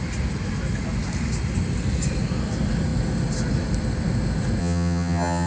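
Airliner cabin noise on the ground: a steady low rumble of the aircraft's air-conditioning and engines, with a few faint clicks. Near the end a steady whine rises in quickly and holds.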